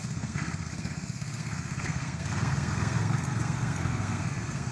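Small engine of a miniature semi-truck go-kart running steadily with a fast, even putter, getting louder about two and a half seconds in.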